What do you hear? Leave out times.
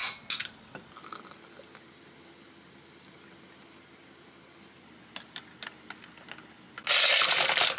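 Sesame seeds shaken from a plastic shaker onto a dish, a fast run of small ticks.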